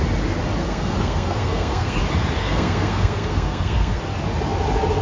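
Steady rush of water in a log flume trough as the log boat drifts along the channel, mixed with wind noise on the microphone.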